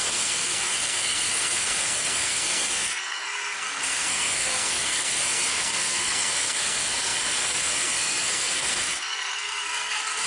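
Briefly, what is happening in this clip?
Electric grinder cutting a small metal piece.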